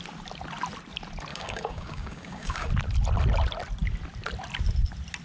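Water lapping and trickling against a float tube, with scattered light clicks and a few low bumps near the middle.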